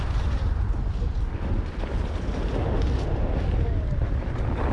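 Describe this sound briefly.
Wind buffeting an action camera's microphone in a steady deep rumble as a Onewheel GT electric board rolls along a dirt trail, with scattered sharp clicks and crackles from the tire over the ground.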